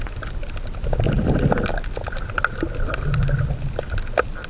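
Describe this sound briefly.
Underwater sound picked up by a submerged action camera: muffled water movement and gurgling with a steady low rumble and scattered clicks. Several louder surges of water noise come and go.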